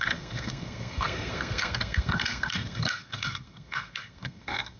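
Circuit board and plastic chassis of a Eurotherm 2000-series temperature controller clicking and rattling as the board is pushed back into its slots: an irregular run of small sharp clicks.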